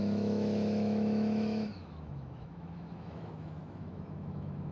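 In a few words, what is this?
APC engine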